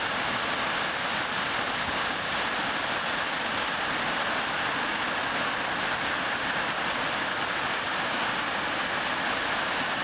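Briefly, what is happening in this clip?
Snoqualmie Falls, a large waterfall, sending down a heavy curtain of water: a loud, steady, unbroken rush of water noise.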